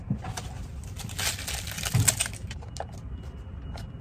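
Takeout food packaging being handled: an aluminium foil container and its lid crinkling and rustling, with scattered light clicks and knocks, over a low steady rumble. A faint high whine comes in about three seconds in.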